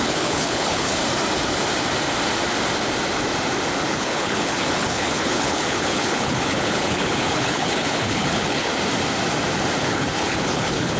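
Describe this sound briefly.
Ocean surf: rows of small waves breaking and washing up a sandy beach, heard as a steady rushing wash with no single break standing out.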